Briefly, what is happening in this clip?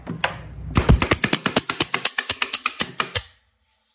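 Wooden subwoofer cabinet panels being nailed together: runs of sharp, evenly spaced strikes on the wood. A short, quicker run comes first.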